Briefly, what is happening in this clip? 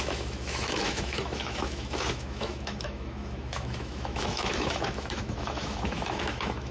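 Takeout bag and plastic food containers rustling and crinkling as they are unpacked by hand.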